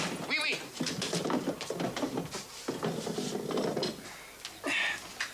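Indistinct men's voices talking, with a few light knocks, thinning out near the end.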